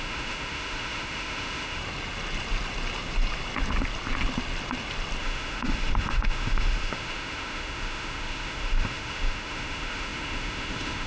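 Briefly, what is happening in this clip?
River current running steadily over riffles.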